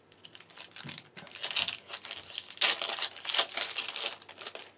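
Foil wrapper of a Yu-Gi-Oh! booster pack crinkling as it is handled and torn open. The crackling is irregular and grows louder in the middle.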